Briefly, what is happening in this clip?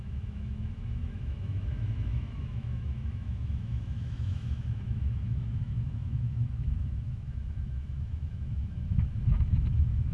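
Longboard wheels rolling fast down rough asphalt: a steady low rumble, mixed with wind on the moving microphone.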